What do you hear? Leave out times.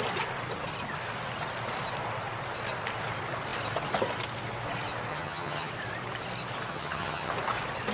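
Bird chirping.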